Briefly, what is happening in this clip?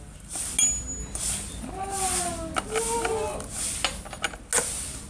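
Metal clicks and scrapes of a T-handle socket wrench turning the bar nuts on a chainsaw's clutch cover.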